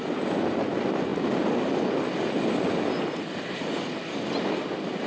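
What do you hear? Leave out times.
John Deere 9600i self-propelled forage harvester chopping hay, with a tractor towing the forage wagon alongside.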